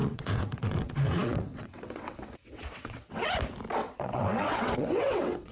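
Zipper of a hard-shell suitcase being unzipped around the case in two long pulls, with a short pause about one and a half seconds in.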